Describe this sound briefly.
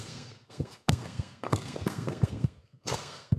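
Basketball bouncing on a hard indoor court, mixed with players' footsteps; the impacts come irregularly and echo in a large gym.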